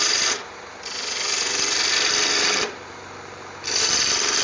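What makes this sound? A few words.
wood lathe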